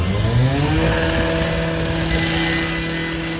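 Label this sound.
engine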